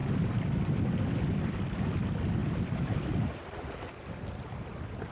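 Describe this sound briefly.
Shallow river running over stones, a steady hiss of flowing water.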